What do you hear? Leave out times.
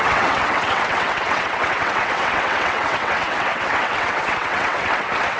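Studio audience applauding, a dense and steady clapping.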